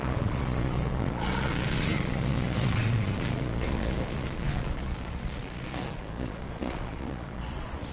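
An engine running, its low hum swelling and wavering over the first half and then easing off, with a few short clicks and rustles over it.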